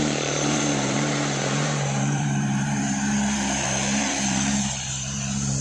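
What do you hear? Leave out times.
Diesel truck engines labouring up a steep grade under heavy loads.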